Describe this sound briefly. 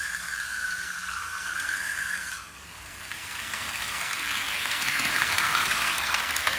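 Tyco GP-20 model locomotive with a three-pole Power Torque motor running around the track, a whirring hiss of motor and wheels that swells as it passes close and fades as it moves off.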